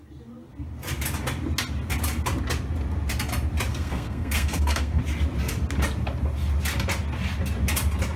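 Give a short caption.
Electrolux EW9H3825RA tumble dryer starting its wool programme.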